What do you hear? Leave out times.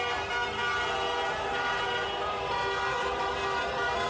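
Many car horns honking at once, long and overlapping, over the sound of a slow street traffic jam: drivers honking in celebration.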